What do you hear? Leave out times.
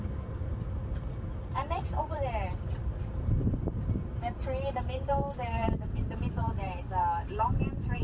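Low, steady rumble of an open-sided tour tram riding along a farm road, with voices talking now and then over it.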